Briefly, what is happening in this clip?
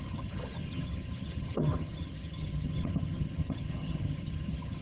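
A few hollow knocks and thumps on a fishing boat.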